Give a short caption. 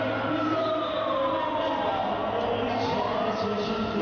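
Wailing fire-truck siren on a small electric ride-on fire truck.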